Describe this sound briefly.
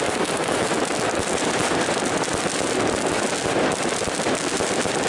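Piromax PXB3907 Kinetic 100-shot fireworks cake firing.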